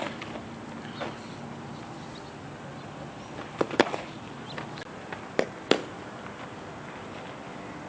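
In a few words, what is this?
softball glove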